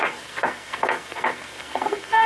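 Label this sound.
door knock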